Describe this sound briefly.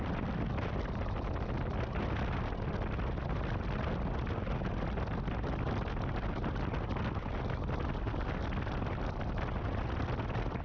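Heavy wind rush over the microphone of a motorcycle-mounted camera at steady cruising speed, with the bike's engine running underneath. The sound is loud and unchanging throughout.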